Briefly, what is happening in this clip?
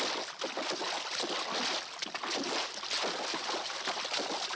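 An animal splashing in water, with a continuous churn of quick splashes and sloshes that barely pauses, easing briefly a couple of times.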